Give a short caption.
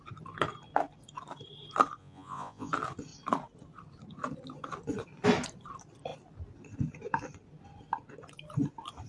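Close-miked chewing of half-roasted grey clay lumps and wet clay paste (nakhumat): irregular crisp crunches and wet mouth clicks, one after another.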